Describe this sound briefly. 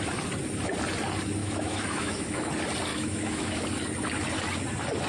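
Feet wading through shallow floodwater, with irregular splashing and sloshing at each step.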